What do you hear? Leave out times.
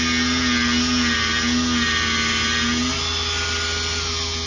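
Small high-speed rotary tool buffing a metal HO-scale model locomotive wheel.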